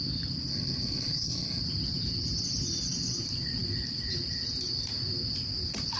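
Steady high-pitched drone of insects, with a single sharp knock about five and a half seconds in.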